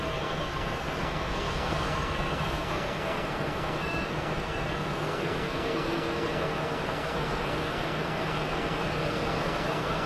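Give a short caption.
Steady jet airliner engine noise: a Boeing 777-300ER with its GE90 engines on the runway.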